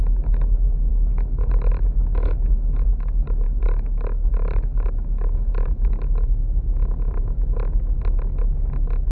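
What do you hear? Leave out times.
Car driving on a wet, rough street, heard from inside the cabin: a steady low rumble of engine and tyres with frequent knocks and clatter from the road surface.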